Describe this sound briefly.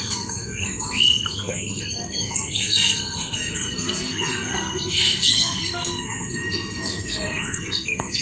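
Birds chirping and twittering, short high calls repeating throughout, with a few sharp clicks.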